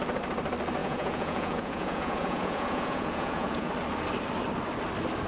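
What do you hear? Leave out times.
Small two-bladed helicopter flying low overhead and descending to land, its main rotor beating rapidly under a steady engine and rotor noise.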